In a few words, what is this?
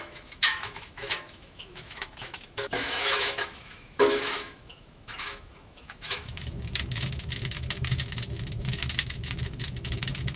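pouring water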